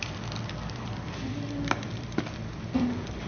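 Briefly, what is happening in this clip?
Noodles and vegetables sizzling in a nonstick wok while wooden spatulas stir them, with many short scrapes and taps against the pan.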